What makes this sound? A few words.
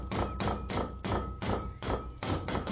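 hammer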